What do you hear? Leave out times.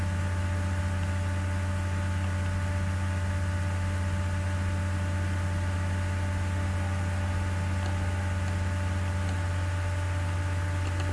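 Steady electrical hum with a low drone and several thin constant tones over a hiss, no speech.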